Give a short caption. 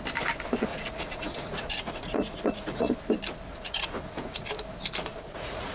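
Light, scattered clicks and taps of steel on steel as a split steel sleeve is spread by pushing in its set screws and worked onto a tool and cutter grinder shaft.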